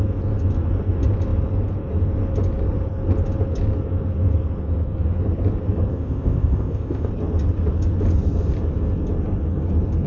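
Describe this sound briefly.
A car driving slowly, a steady low rumble of engine and tyre noise heard from the moving car.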